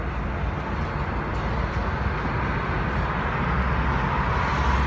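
Toshiba inverter mini-split air conditioner running: a steady rush of fan air over a low hum.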